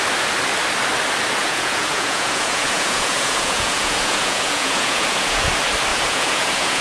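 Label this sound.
waterfall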